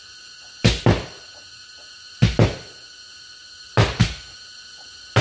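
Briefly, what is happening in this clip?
Split bamboo paddles beating a bare earth floor to tamp it down.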